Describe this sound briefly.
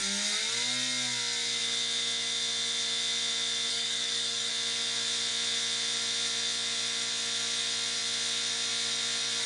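Rotrex-supercharged 999cc five-port A-series four-cylinder engine running on a dyno.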